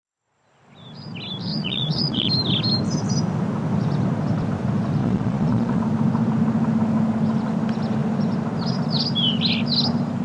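Birds chirping in two short flurries of quick rising and falling calls over a steady low rumble of background noise, fading in about half a second in.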